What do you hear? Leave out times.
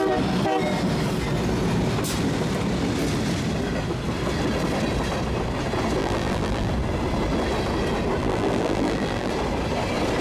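A freight train passing close, led by two GE Dash 8-40 diesel-electric locomotives with their 16-cylinder 7FDL engines.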